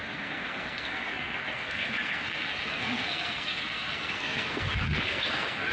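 Outdoor ambience of small birds chirping over a steady hiss, with two heavy low thumps near the end.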